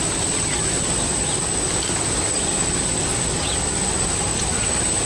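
Steady outdoor background noise with a constant high-pitched insect drone running over it and a few faint ticks.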